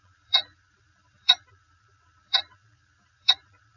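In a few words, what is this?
clock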